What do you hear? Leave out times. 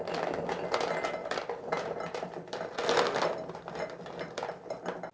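Maltesers chocolate malt balls pouring out of a plastic tub into a glass bowl: a dense, continuous clatter of many small balls hitting the glass and each other.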